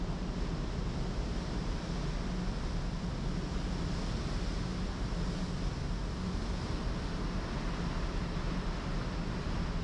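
Steady rush of wind and churning wake water on the open deck of the ferry Ogasawara Maru under way, over a low steady hum from the ship.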